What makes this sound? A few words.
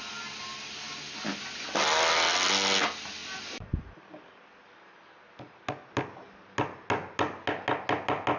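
cordless drill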